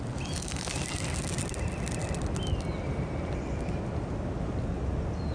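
Dry grass crackling and rustling as a cat noses and nibbles through it, from about half a second to one and a half seconds in, over a steady low outdoor rumble. A short high chirp follows, and another comes about four and a half seconds in.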